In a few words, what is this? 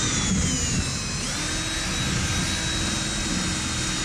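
cordless drill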